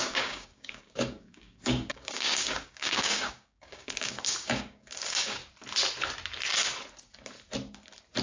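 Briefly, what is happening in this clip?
Red crunchy slime being squeezed, stretched and kneaded by hand, giving quick repeated crunching and crackling bursts.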